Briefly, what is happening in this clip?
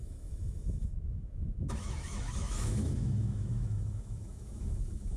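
LS-swapped 5.3-litre V8 in a 1980 Camaro Z28 being started.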